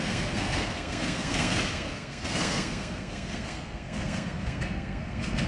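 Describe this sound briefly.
R160 subway train pulling away, a loud rumble with its wheels clacking repeatedly over rail joints.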